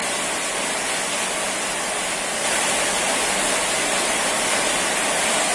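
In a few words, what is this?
rain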